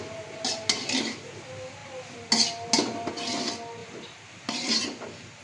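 Metal ladle knocking and scraping inside a large metal wok while the last of the sauce is scooped out, about five knocks, the wok ringing briefly after several of them.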